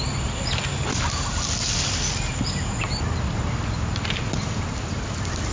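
Two golf shots played out of sand bunkers, each a single sharp club strike, about three and a half seconds apart.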